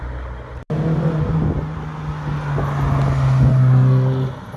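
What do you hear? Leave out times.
Sports car engines running as two red supercars approach and pass along a street.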